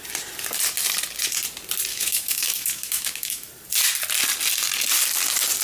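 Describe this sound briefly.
Foil wrapper of a 2015 Panini Diamond Kings baseball card pack crinkling as it is handled. The crinkling stops briefly.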